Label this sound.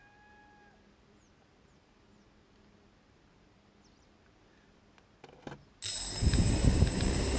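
quadcopter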